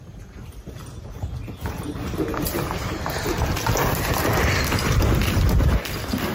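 A horse's hoofbeats at a lope on soft arena dirt. They start faint, grow loudest about four and a half to five and a half seconds in as the horse passes close, then ease off.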